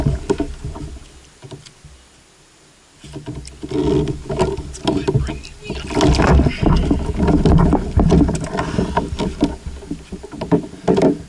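Handling noise in a kayak as a large flathead catfish is lifted aboard and held: irregular knocks, thumps and scrapes against the hull and gear. There is a short burst at the start, a pause, then a long busy stretch, and one more brief burst near the end.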